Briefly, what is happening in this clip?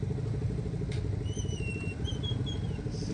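A vehicle engine idling steadily close by, a low rumble with a fast even pulse.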